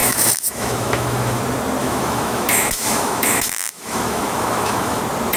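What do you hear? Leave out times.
Millermatic 141 MIG welder laying short tack welds on thin truck sheet metal.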